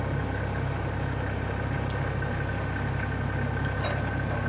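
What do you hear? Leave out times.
Tractor engine idling steadily.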